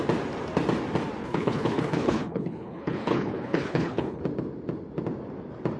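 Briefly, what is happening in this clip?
Fireworks going off in a dense barrage: rapid, overlapping bangs and crackling pops from rockets and comets launched from the ground and bursting overhead.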